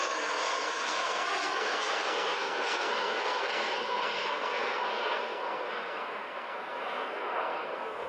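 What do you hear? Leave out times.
Airbus A320 jet airliner passing low overhead on landing approach.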